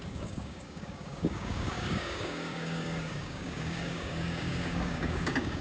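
Ambient noise while walking into a convenience store: a couple of sharp knocks about a second in, then a low steady hum that breaks off and resumes, with another click near the end.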